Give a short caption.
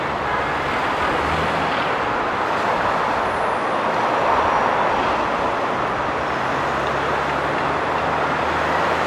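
City street traffic noise: vehicles running and passing.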